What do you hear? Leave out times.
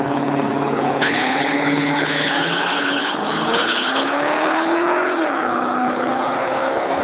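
Holden Commodore and Honda Civic launching off the drag strip start line and racing flat out. The engines rev hard, their pitch climbing and dropping back several times as they change gear.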